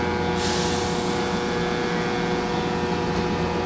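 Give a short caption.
Sanyo Electric Railway train at the platform.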